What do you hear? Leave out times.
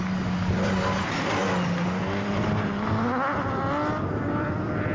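Rally cars at speed, one after another.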